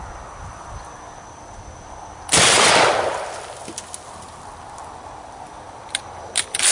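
A single 12-gauge shotgun blast about two and a half seconds in, loud and sudden, ringing off over about a second. Near the end come a few short, sharp clicks and clacks.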